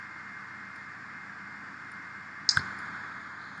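Two quick clicks close together, a little under three seconds in, typical of a computer mouse button, over a steady faint hiss from the recording.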